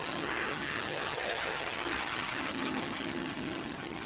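F-15 fighter jet's engines at full power as it climbs away just after takeoff: a loud, even jet rush, strongest about a half to one and a half seconds in and fading toward the end.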